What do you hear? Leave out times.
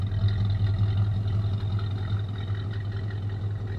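1953 Studebaker Commander's V8 idling, its exhaust note heard at the tailpipe as a steady low hum.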